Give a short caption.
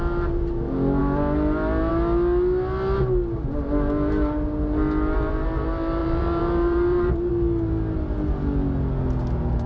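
Porsche 911 GT3's naturally aspirated flat-six at full throttle on track, heard from inside the car.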